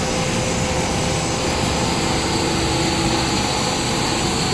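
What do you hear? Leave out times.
Four-screw cast stretch film extrusion line running: a steady machine drone of its drive motors and cooling fans, with a few steady tones over a hiss.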